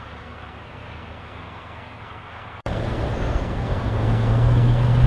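Chevrolet Silverado 1500 pickup driving, heard from the cab: a quiet low rumble of engine and tyres, then, after a cut about three seconds in, louder road noise with a steady low engine drone that grows louder toward the end.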